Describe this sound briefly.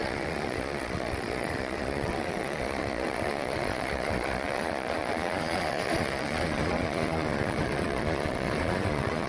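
Floodwater of a river rushing out through an opened sandbar into the sea, with waves breaking at the mouth: a steady wash of moving water. Wind buffets the microphone throughout.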